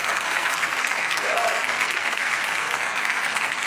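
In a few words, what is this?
applause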